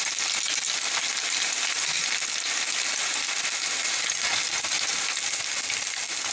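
Starch-battered pork pieces deep-frying in hot oil: a steady sizzle full of small crackles and pops.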